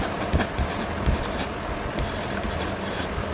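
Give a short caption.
Pen nibs scratching on drawing paper in short bursts of strokes with pauses between: a chisel-tip marker colouring in, and later a fine black pen drawing lines.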